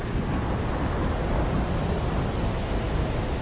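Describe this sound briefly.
Rough sea and wind.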